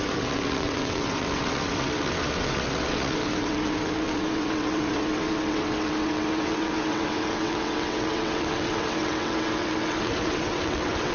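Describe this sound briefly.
Stock car's V8 engine running flat out at around 150 mph, heard from inside the cockpit.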